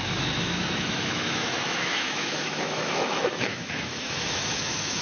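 Straight-piped 6.7 Cummins diesel running with its exhaust tip plugged by a bottle and balloon: exhaust gas hisses steadily out of the tip as the balloon fills.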